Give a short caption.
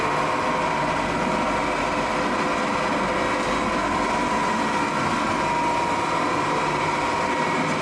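HDPE pipe extrusion line running: an even mechanical hum from its motors and pumps, with a steady high whine.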